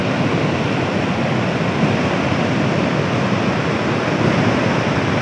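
Muddy floodwater rushing and churning in a steady, unbroken wash of noise as the swollen Golok River overtops and pours past a flood embankment.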